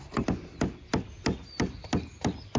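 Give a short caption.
A serrated knife cutting cake in a metal baking tray.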